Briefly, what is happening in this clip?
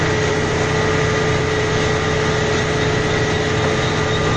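Diesel engine of a Tata Hitachi tracked excavator running steadily as it digs and swings loads of gravel. A thin steady whine sits above the engine.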